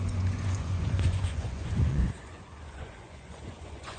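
Low rumbling movement noise from a body-worn camera as a person walks, with a few faint clinks in the first second. The rumble swells, then drops off suddenly a little over two seconds in.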